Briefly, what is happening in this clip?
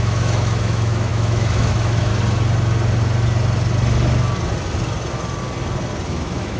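Golf cart driving along, its small engine humming steadily, with wind and road noise underneath.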